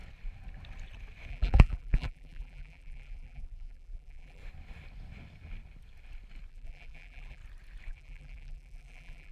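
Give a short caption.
Water sloshing and lapping around a small craft moving slowly across a lake.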